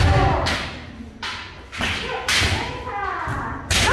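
Kendo sparring: bamboo shinai knocking and striking in sharp cracks, with bare-foot stamps on a hard floor and kiai shouts. A long, loud kiai begins near the end.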